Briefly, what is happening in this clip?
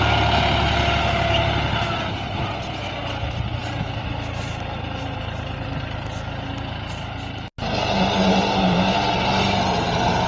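Mahindra 265 DI tractor's three-cylinder diesel engine running under load while it pulls a disc harrow through dry soil.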